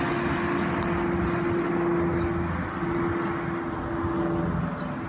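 Cessna 172's piston engine and propeller droning steadily overhead on approach.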